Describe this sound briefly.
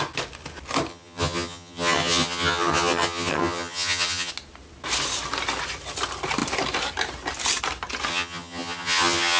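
Unboxing: a small cutter slices through the packing tape of a cardboard mailing box, and the cardboard flaps are torn open with continuous scraping and tearing.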